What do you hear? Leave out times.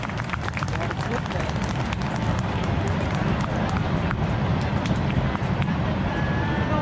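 Spectators talking and murmuring.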